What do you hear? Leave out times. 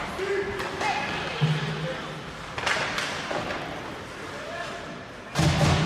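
Ice hockey game play in a rink: repeated thuds and slams of pucks and players against the boards and sticks on the puck.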